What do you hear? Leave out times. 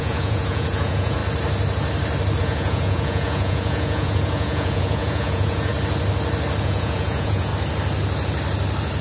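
Beko WM6152W front-loading washing machine on its spin cycle: the drum turning fast, with a steady low rumble, a quick even throb and a steady high-pitched motor whine.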